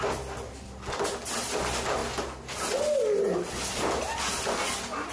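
German Shepherd moving about inside a wire dog crate, the crate clanking several times, with one short falling whine about three seconds in.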